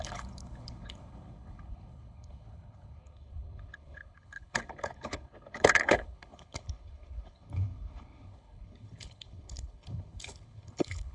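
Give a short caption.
Water sloshing and dripping as toys are handled in it, with scattered sharp clicks and knocks.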